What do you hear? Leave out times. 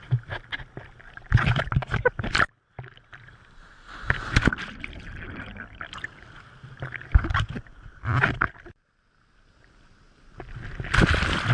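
Surf water churning and splashing over a camera in the waves, in uneven rushes of noise.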